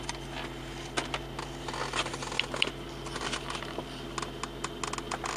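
A car's centre-console armrest lid being unlatched and lifted open: scattered light clicks and rubbing, with two sharp latch clicks about halfway through, then more light rattling and rubbing of the lid and trim.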